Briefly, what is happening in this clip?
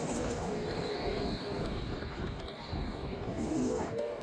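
Go-kart running at speed around an indoor track, heard from the driver's seat.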